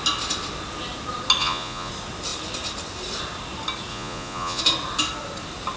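Stainless steel tongs clicking and clinking against an air fryer basket and a ceramic plate while food is lifted out. A string of sharp, irregular clicks, busiest about four and a half seconds in.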